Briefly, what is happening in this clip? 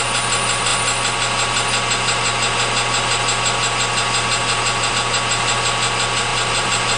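Metal lathe running steadily: a constant hum with several steady high tones from the motor and gearing.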